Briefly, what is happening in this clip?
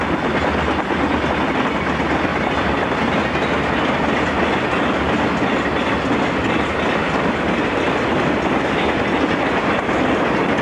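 CSX diesel freight locomotive passing with its air horn blowing.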